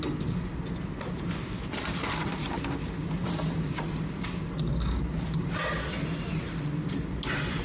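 Clicks and rustles of insulated control wires being handled and pressed into slotted plastic wire duct on a control panel, several short scraping bursts and sharp clicks, over a steady low hum.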